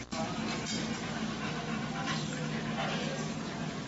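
A small dog panting faintly with its tongue out, in a few short breathy bursts over a low steady hum.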